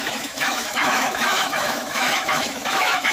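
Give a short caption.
A cow being milked by hand.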